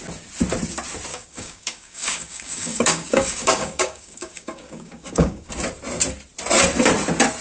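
Dishwasher's concrete counterweight block being worked loose and pulled out of the base, scraping and knocking against the metal frame in a string of irregular knocks and scrapes, the loudest knock near the end.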